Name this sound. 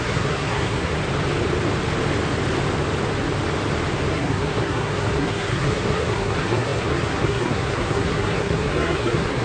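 rushing water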